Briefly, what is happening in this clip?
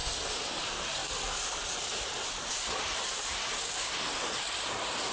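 High-pressure water jet from an HTP-pump car-washing machine blasting a vehicle's tyre and wheel arch. The hiss of the spray swells and dips as the jet moves over the rubber and metal.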